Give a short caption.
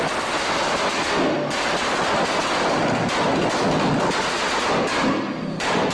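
BMW E30's engine at full throttle on a chassis dyno, the revs rising in long pulls with a few brief breaks. Its exhaust crackles and bangs rapidly while it shoots flames.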